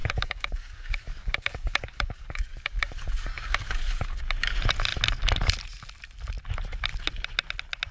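Skis running downhill on hard snow, scraping and chattering in a rapid, irregular series of clicks, with wind buffeting the action camera's microphone as a steady low rumble.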